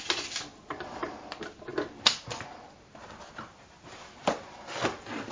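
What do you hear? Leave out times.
Hands working small parts at a workbench.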